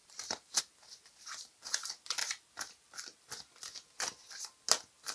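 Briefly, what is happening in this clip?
A deck of cards being shuffled by hand.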